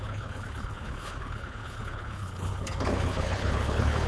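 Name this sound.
tractor engine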